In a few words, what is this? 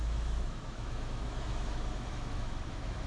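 truck engine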